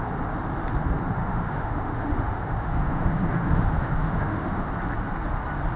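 Steady low rumble of outdoor background noise, with a faint, even high ticking about four times a second.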